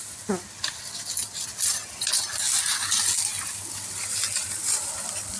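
Irregular crackling and rustling of dry leaves and twigs underfoot and under the hands, with a brief falling voice-like sound about half a second in.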